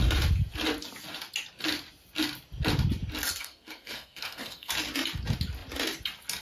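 Several people chewing mouthfuls of crab curry eaten by hand, with irregular crunches and wet mouth smacks.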